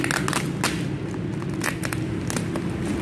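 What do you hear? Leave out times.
Scissors snipping and packing tape and plastic wrapping being cut, peeled and torn off a cardboard parcel: repeated crackling, scraping and rustling over a steady low hum.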